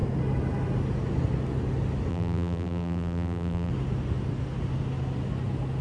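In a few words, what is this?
city ambience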